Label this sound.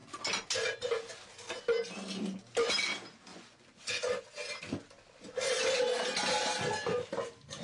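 pots clattering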